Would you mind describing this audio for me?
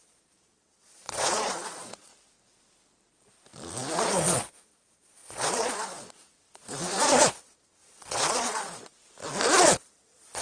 Sound effects > Objects / House appliances
The sound of a zipper lock. Recorded on Tascam Portacapture X8. Please write in the comments where you plan to use this sound. Don't forget to put five stars in the rating.